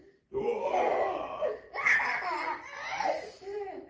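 A small child laughing loudly and without a break, starting about half a second in and loudest around the middle.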